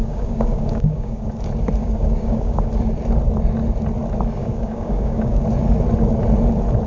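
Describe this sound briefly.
Wind buffeting a handlebar-mounted camera's microphone together with the steady rumble of bicycle tyres rolling fast over a gravel road.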